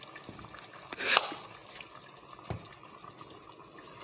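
Thick tomato and vegetable sauce simmering and bubbling in a stainless steel pot while a silicone spatula stirs it, with small wet clicks and drips. A louder scrape comes about a second in, and a short knock about two and a half seconds in.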